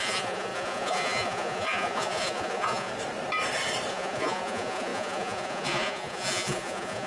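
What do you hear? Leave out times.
A wooden spoon scraping and knocking inside a metal stockpot as cooked spaghetti is scraped out of it into a pot. About ten sharp knocks, each with a brief metallic ring, come at uneven intervals.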